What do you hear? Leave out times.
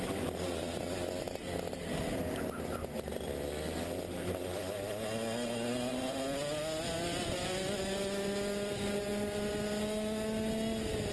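Racing kart engine heard from on board, revving up through the gears of a straight.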